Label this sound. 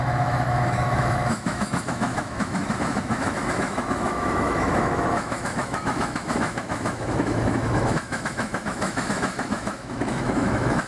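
passenger train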